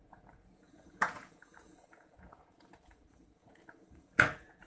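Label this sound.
pouring water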